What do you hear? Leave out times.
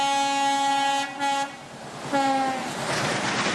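ALCo WDG3a diesel locomotive horn.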